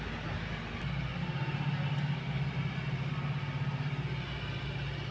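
Truck engine running under way, heard from inside the cab as a steady low hum that grows louder about a second in.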